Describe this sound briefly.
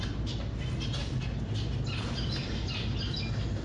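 Small aviary finches, zebra finches among them, fluttering their wings as they fly about, with short high chirping calls now and then.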